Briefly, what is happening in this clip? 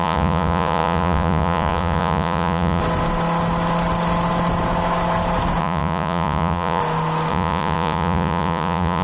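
A vehicle engine runs at a steady cruising speed under a heavy rush of wind noise.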